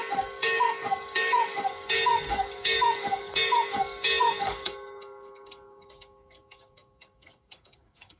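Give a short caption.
German cuckoo clock ticking steadily.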